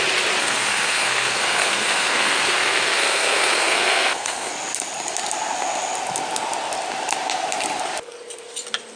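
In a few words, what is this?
campfire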